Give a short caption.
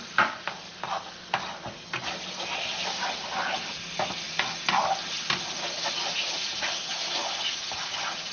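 Minced-meat bolognese sauce sizzling in a frying pan as it is stirred with a wooden utensil, which scrapes and clicks against the pan many times over a steady frying hiss.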